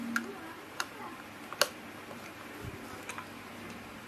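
A few sharp, irregular clicks and taps, the loudest a little under two seconds in, with a dull thump about three seconds in: small hard objects being handled.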